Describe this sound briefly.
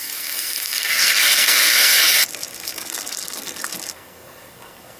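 A few light clicks and scrapes as a tiny carrot is worked on a small wooden cutting board.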